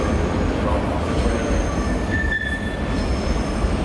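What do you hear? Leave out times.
Passenger train rolling slowly over curved station track, its wheels squealing in short high notes at several pitches over a steady low rumble of running noise.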